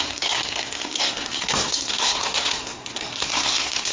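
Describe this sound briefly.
Crinkling and crackling of a metallic anti-static bag as a 3.5-inch hard drive is worked out of it.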